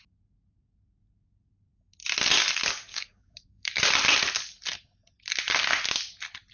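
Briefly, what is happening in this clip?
Hardened painted clay crust of a twisted bread-shaped clay loaf cracking and crunching as hands bend and squeeze it apart.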